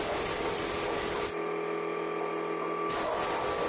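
Compressed-air spray gun hissing as it sprays high-build primer onto a car door. The trigger is let go about one and a half seconds in, the hiss stops for about a second and a half, then spraying resumes.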